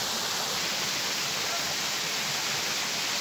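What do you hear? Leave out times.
Forest stream's small waterfall and cascade rushing and splashing steadily over mossy boulders.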